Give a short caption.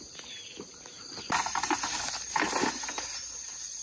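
Green bamboo poles knocking and clattering against each other as they are gathered and bundled, with dry bamboo leaves and grass rustling. The handling comes in loud bouts.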